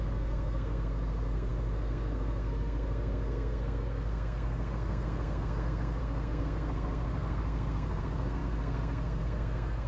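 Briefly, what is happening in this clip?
Two-seat light aircraft's piston engine and propeller droning steadily, heard from inside the cabin.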